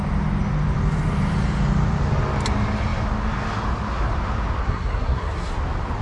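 Steady road traffic noise, vehicles passing over a road bridge, with a low engine hum in the first half and a swell as traffic passes around the middle. A short click about two seconds in.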